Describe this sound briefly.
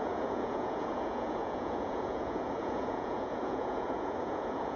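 Electric train passing close by at speed.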